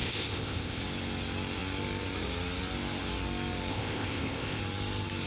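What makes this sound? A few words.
motor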